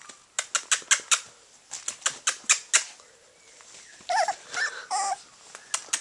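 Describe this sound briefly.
Three-week-old Australian Shepherd puppies.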